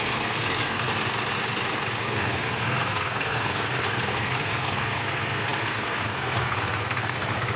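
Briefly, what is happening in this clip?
Small engine-driven rice thresher running steadily while rice stalks are fed through it, a continuous even machine drone with no breaks.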